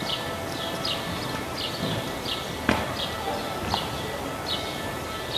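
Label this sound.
footsteps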